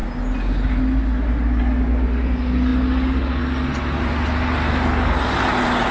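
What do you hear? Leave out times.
City street traffic.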